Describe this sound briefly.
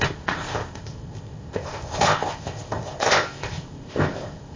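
Trading cards and card packs being handled: cards flicked and shuffled.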